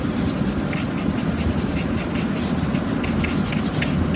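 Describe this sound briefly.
Small round watercolour brush making quick short strokes on watercolour paper.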